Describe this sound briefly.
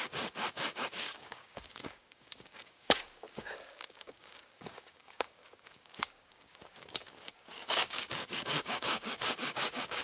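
Hand pruning saw with a curved blade cutting through a dead standing tree trunk in quick, steady back-and-forth strokes.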